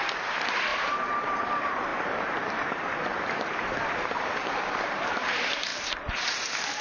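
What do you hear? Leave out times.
Audience clapping steadily in a hall.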